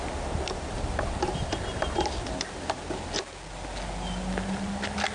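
Light scattered clicks and scuffs of shoes stepping on asphalt over a low outdoor rumble, with a brief steady hum about four seconds in and a few louder clicks near the end.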